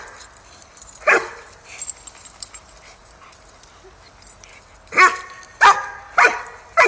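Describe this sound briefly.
Dog play-barking.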